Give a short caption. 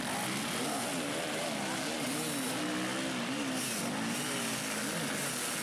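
Several enduro dirt-bike engines revving hard at once, their pitches rising and falling over one another as the bikes fight for grip in deep mud.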